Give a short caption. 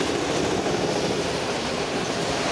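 Freight train of autorack cars rolling past close by: a steady, loud rumble of steel wheels on the rails, with a few sharp clicks.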